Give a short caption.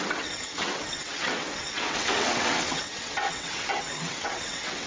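Braher Medoc band saw running and cutting through fish: a steady hiss of the blade with many clicks and knocks.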